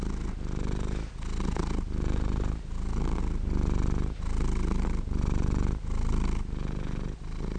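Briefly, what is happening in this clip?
Domestic cat purring in a steady rhythmic cycle.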